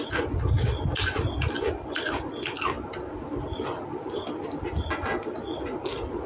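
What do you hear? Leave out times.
Close, wet eating sounds of a person eating rice and curry by hand: chewing and small mouth clicks, with fingers mixing and scooping rice on a steel plate.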